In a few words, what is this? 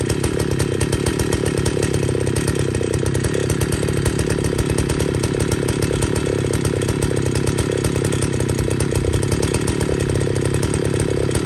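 chainsaw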